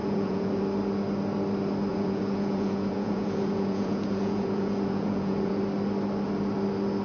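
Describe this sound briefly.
Steady electrical hum with two strong, unchanging low tones over a faint hiss.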